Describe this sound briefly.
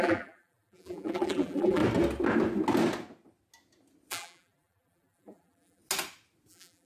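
Contents of a Makita hard plastic tool case being handled and unpacked.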